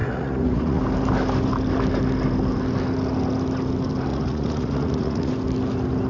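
A steady low motor hum holding one pitch, over light background noise, with a couple of faint ticks.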